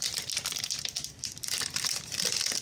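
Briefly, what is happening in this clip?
Plastic wrapper of a hockey card pack crinkling in irregular crackly bursts as hands tear it open.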